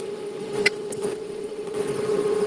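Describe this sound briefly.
A steady hum at one pitch.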